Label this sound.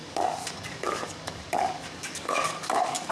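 pickleball paddle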